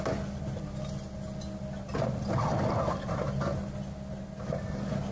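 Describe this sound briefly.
Hydraulic concrete crusher jaws on an excavator crushing concrete slabs.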